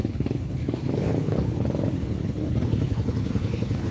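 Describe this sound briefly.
Several motorcycle engines running and idling close together.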